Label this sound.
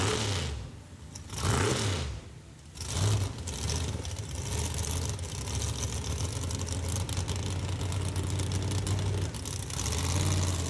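car engine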